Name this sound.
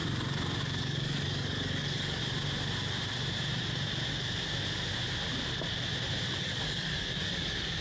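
insects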